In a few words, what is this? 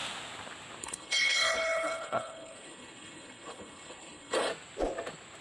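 harvesting pole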